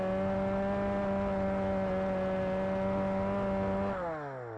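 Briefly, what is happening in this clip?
Two-stroke chainsaw held at full throttle while cutting stumps down into sand, which is wearing and dulling the chain.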